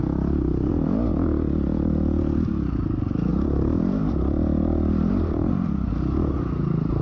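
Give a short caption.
Dirt bike engine running hard and revving up and down continuously as it is ridden through rough woods trail, heard close up from the rider's onboard camera.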